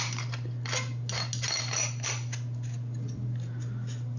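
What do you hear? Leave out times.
Metal body of a BM-800 condenser microphone being handled and screwed back onto its grille head.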